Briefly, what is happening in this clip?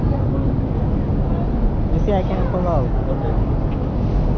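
Busy city street ambience: a steady low rumble of traffic, with passersby's voices heard now and then.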